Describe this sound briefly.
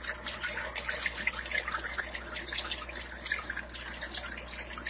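Aquarium water trickling and bubbling, with a dense patter of drip-like ticks.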